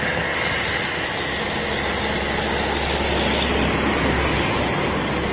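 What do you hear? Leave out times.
Road traffic going past: diesel trucks and motorbikes, their engine drone swelling and fading as each vehicle passes, over steady tyre and road noise.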